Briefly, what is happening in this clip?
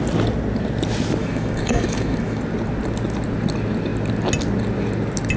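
Metal fork clicking and scraping against a plate while scooping up macaroni and cheese and corn, with soft chewing between.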